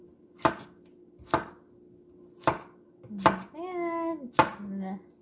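Kitchen knife chopping cucumber on a wooden cutting board: five sharp chops at an uneven pace, each one the blade striking the board.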